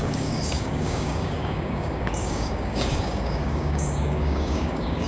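Outdoor ambience: a steady hiss and low rumble that grows louder about three and a half seconds in, with scattered short high bird chirps.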